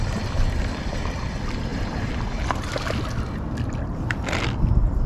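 Creek water running steadily, with a few short sharp sounds in the second half.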